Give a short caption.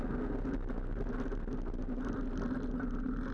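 ATV engine running as the quad rides along, its pitch rising and falling with the throttle.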